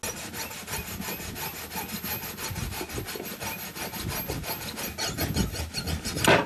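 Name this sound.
wire brush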